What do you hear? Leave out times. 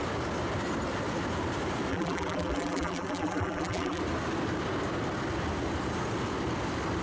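Freight train of ethanol tank cars rolling past in a loud, steady rush of steel wheels on rail.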